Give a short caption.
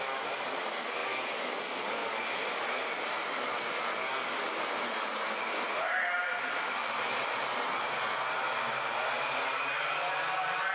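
Several quarter-scale RC sprint cars' small two-stroke gas engines running flat out together, a steady high buzz whose pitch keeps rising and falling as the cars rev, lift and go past.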